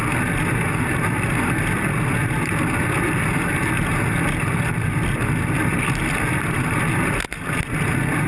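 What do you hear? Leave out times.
Steady low rumble of wind and road vibration picked up by a bicycle-mounted camera as the bike rolls over rough pavement.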